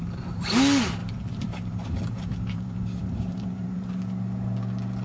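A model plane's motor and propeller briefly revved up and back down about half a second in, with a steady low hum and scattered light clicks around it.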